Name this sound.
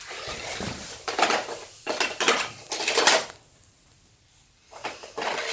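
toy tools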